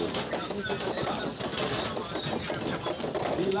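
Indistinct voices of several people talking, with frequent sharp clicks throughout.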